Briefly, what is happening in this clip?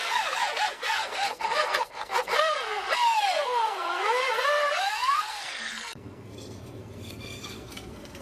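Hand-held electric drill boring into a wooden knife handle.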